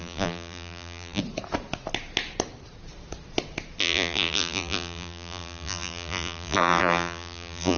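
Quick light taps and clicks of a plastic measuring cup against a mixing bowl as icing sugar is tipped out onto whipped butter, followed by two louder handling noises near the end.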